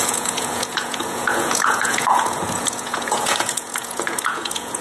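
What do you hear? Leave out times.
Battered potato slices (potato bajji) deep-frying in hot oil in a frying pan.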